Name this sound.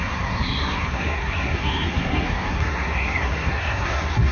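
birds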